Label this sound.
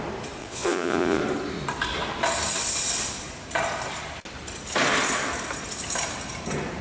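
vessels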